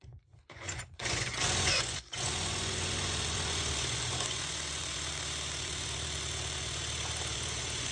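Electric drill running as its bit bores along the shear line of an Ultion 3-star euro lock cylinder, cutting through the pin chambers. It starts about half a second in, stops briefly, then runs steadily.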